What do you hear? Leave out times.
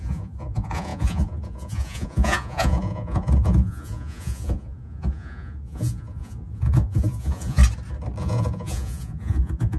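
Rubber vapor-canister hose being pulled and worked into place under the car, rubbing and scraping against the underbody and the metal brace, with a few light knocks.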